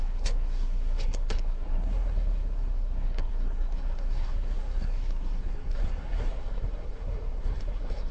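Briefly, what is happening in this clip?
Motorhome engine running steadily, heard from inside the cab as the vehicle moves off slowly, with a steady low rumble.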